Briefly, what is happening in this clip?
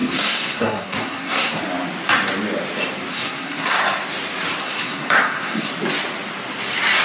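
Cutlery and dishes clinking: a metal serving spoon scooping food from a large metal platter and knocking against plates, many short clinks throughout, with people talking in the background.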